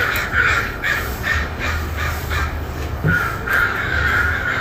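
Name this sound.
crow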